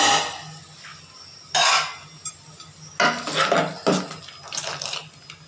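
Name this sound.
pot lid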